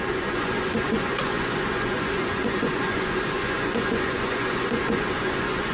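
Push buttons on a TriMetric TM-2025-RV battery monitor clicking as they are pressed and released, a pair of light clicks about every second, five presses in all. A steady hum runs underneath.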